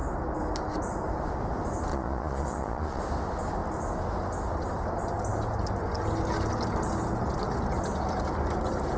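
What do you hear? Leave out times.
Kerosene pouring steadily from the spout of a plastic jerry can into an upright PVC pipe, a continuous trickling flow of liquid.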